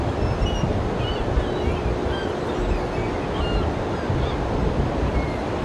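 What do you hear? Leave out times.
Steady rushing wash of ocean surf and wind, with small birds chirping now and then and a few short, low honking calls.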